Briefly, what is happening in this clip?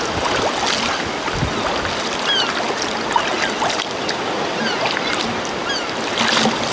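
Sea water lapping and splashing around a sea kayak, with sharp splashes now and then from paddle strokes. Faint short calls of seabirds come through above the water now and then.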